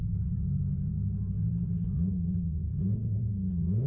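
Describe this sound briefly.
Toyota A90 Supra's turbocharged engine heard from inside the cabin.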